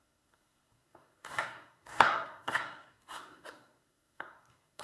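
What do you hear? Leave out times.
Food frying with a steady sizzle in a pan while a utensil stirs and scrapes it, with many quick clinks against the pan.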